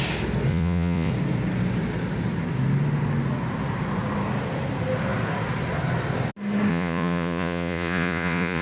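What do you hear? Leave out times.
Steady road traffic noise of cars and motorbikes passing on a busy road, with a continuous engine rumble.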